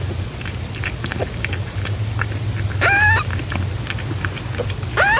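Two short, faint, high mews from a five-day-old kitten, one about three seconds in and a rising one about two seconds later, over faint wet clicking from kittens suckling.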